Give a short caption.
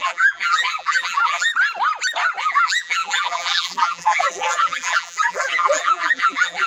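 A pack of dogs barking and yapping non-stop in rapid, overlapping barks at a cornered tegu lizard.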